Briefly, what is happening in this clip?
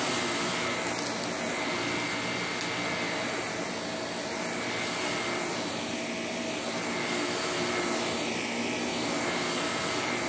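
Vacuum cleaner running steadily over carpet, its motor hum swelling and easing as the head is pushed back and forth.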